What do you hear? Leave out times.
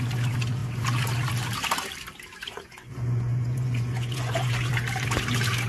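Portable top-loading washing machine in its wash cycle.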